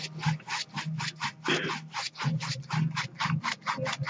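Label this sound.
paintbrush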